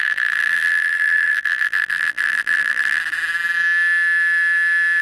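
A male cicada singing, calling to attract females: a loud, shrill buzz held at one high pitch, made by the vibrating tymbal membranes on its abdomen. It breaks off briefly a few times in the first half, then holds steady.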